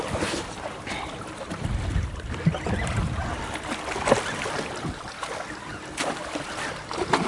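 Water splashing and sloshing at the side of a boat as a hooked albacore tuna is led to the landing net, with scattered knocks and clicks.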